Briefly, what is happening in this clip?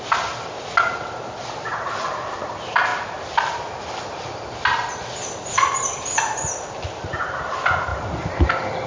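Wild turkeys gobbling over and over in hardwood timber.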